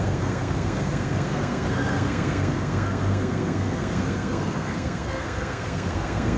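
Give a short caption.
Boat engine running steadily on the water, a low even hum, with faint voices from a crowd aboard a nearby tourist catamaran.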